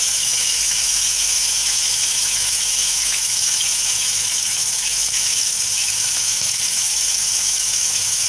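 Coated chicken wings shallow-frying in hot oil in a frying pan: a steady sizzle.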